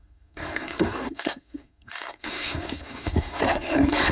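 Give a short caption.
Unboxing handling sounds: a cardboard box and a clear plastic display case being handled.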